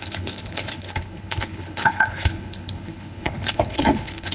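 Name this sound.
frying pan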